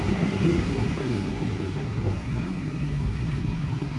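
Sydney Trains Waratah double-deck electric train running along the platform and drawing away, a steady rumble with a low hum that slowly fades.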